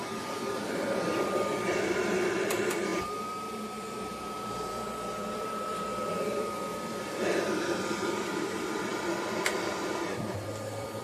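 Kirby Heritage II Legend upright vacuum running with a steady whine, getting louder twice as it is pushed along, with a few sharp clicks. It is running with a small object, a cigarette lighter's striker, caught in its motor fan.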